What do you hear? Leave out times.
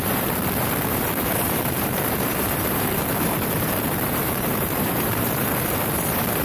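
Steady, loud rush of wind on the microphone over the low drone of a motorcycle cruising at highway speed.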